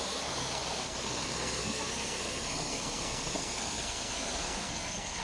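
Soil and stones sliding and pouring out of a raised tractor tipping trailer, a steady rushing rumble, with the tractor engine running underneath.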